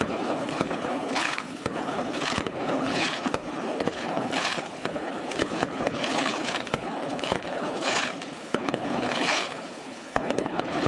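Fireworks display: many sharp pops and bangs of bursting shells, with short bursts of crackling hiss every second or so, over a steady background noise.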